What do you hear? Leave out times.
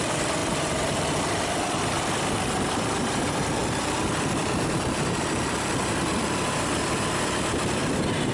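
Racing kart engine running hard on track, its pitch climbing slowly along the straights and dropping sharply into the corners several times, over a steady rushing noise.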